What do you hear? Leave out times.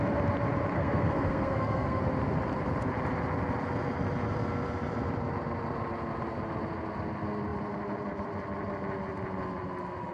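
Electric dirt bike's motor whining while riding.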